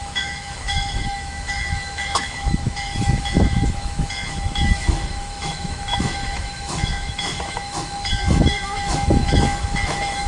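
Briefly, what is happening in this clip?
Flagg Coal 75, a small saddle-tank steam locomotive, moves slowly past with an open excursion car.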